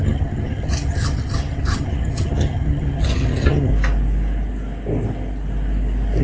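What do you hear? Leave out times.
Close-miked eating: fingers mixing rice on a glass plate and chewing with scattered soft mouth clicks, over a steady low hum.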